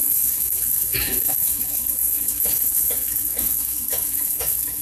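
Pancake batter frying in coconut oil in a pan, sizzling with a steady fine crackle. A few faint soft knocks come over it, the loudest about a second in.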